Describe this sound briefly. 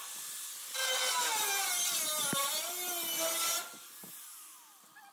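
Handheld angle grinder with a cutting disc cutting into thin sheet steel, its whine sagging in pitch as the disc bites.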